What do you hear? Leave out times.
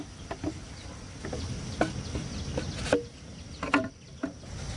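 Irregular hollow knocks and clacks of green bamboo tubes being handled and fitted together into a chair frame. A steady high insect drone runs underneath.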